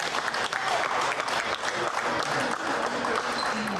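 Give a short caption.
Large-hall ambience during table tennis: scattered sharp clicks of table tennis balls on bats and tables from the surrounding tables, over a steady background of many voices.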